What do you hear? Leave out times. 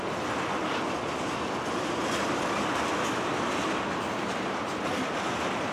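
Loaded freight train of tank cars rolling past at close range, a steady loud rumble with the wheels clacking over the rail joints.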